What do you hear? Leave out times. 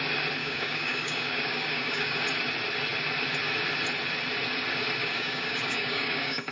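Shortwave receiver static from a WebSDR tuned in the 20-metre amateur band, a steady hiss.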